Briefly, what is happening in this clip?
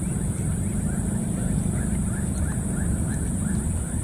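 Outdoor ambience.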